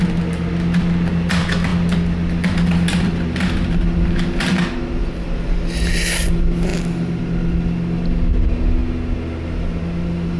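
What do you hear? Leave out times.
A steady low machine hum, like a fan or appliance running.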